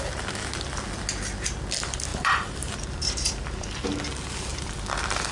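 Metal tongs turning a part-roasted whole chicken in a glass roasting dish: a few light clicks and knocks of metal on glass and on the bird, the sharpest about two seconds in.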